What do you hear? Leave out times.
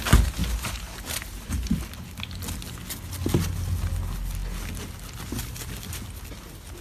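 Crinkling and rustling of a plastic-backed absorbent pad as a young animal tugs at and chews a dead day-old chick.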